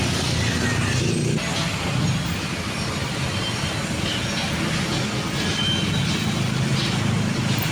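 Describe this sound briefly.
Road traffic passing close by.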